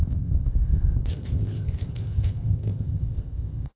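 Heavy, steady low rumble of wind and body movement on a body-worn camera's microphone. From about a second in it is joined by clicks and rattles of gear being handled on a metal deck. The sound cuts off abruptly just before the end.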